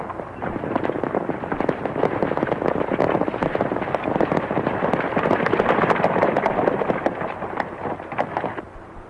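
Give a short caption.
Horse-drawn covered wagons rolling: a dense clatter of hooves and wagon wheels, through the crackle of an old film soundtrack.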